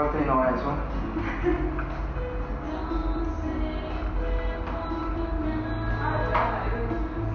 Cra., Medellín, Antioquia, Colombia - Cita odontológica
Descripción
Sonido tónico: Agua fluyendo, música de ambiente
Señal sonora: Utensilio dental, intervención odontólogo
Micrófono dinámico (Celular)
Altura 1 metro
Duración 3:11
Grabado por Daniel Zuluaga y Luis Miguel Henao